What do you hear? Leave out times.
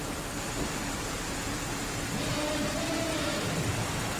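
Car engines idling with a steady low rumble and hum.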